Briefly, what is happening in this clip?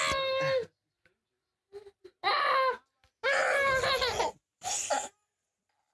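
High-pitched, strained vocal cries and squeals during rough play-wrestling.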